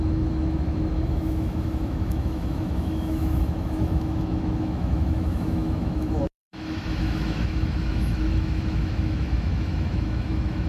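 Passenger train carriage running at speed, heard from inside: a steady low rumble of the wheels on the track with a constant hum. The sound drops out completely for a moment about two-thirds of the way through, then resumes.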